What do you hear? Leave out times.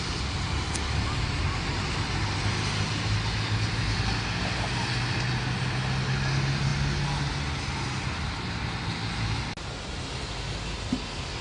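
Road traffic on wet tarmac: the hiss of tyres on the wet road.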